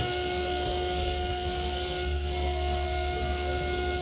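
Power saw switched on: the motor spins up within a fraction of a second, then runs at a steady speed with a steady whine.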